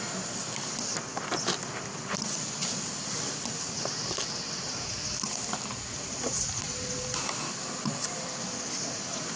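Steady high-pitched drone of insects, with about a dozen irregular sharp clicks and ticks scattered through it.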